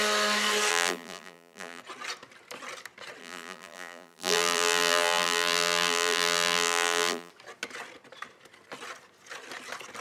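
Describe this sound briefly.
Electric stick blender mixing oils and lye water in a plastic bucket to saponify a soap batch, run in pulses.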